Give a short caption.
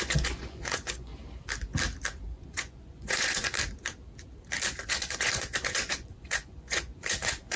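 Plastic twisty puzzles being turned fast in a speedsolve: dense, irregular clicking and clacking in quick flurries, with a couple of short pauses.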